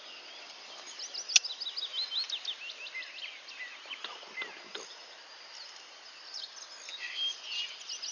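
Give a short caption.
Wild birds chirping and singing, with many short calls and quick runs of repeated high notes one after another.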